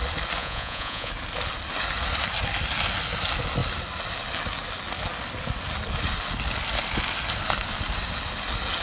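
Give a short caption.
Small cordless string trimmer running, its spinning head crackling as it cuts through grass, a steady noise scattered with quick ticks.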